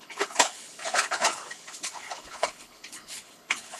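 Scattered light clicks, knocks and rustling of things being handled as a clear plastic parts box is fetched.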